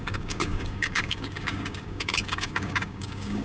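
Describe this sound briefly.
Small screwdriver turning M3 bolts that fix a 3D-printed plastic tool clamp to a plastic carriage.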